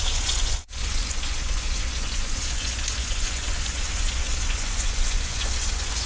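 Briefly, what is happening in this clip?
Triggerfish fillets frying in butter and oil in a pan: a steady crackling sizzle over a low hum.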